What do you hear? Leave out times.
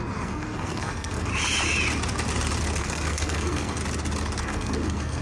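Domestic pigeons cooing in a rooftop loft while a flock takes off and circles.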